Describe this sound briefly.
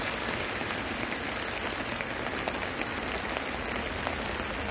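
Steady rain falling, a continuous even hiss, with an occasional louder drop striking close by.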